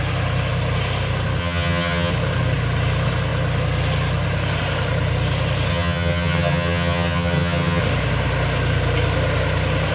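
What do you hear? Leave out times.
John Deere 5105 tractor's three-cylinder diesel engine running steadily under load while pulling a mouldboard plough.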